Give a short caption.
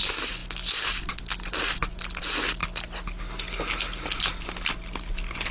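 Close-miked mouth sounds of eating: crunching and chewing fried shrimp in many small wet clicks.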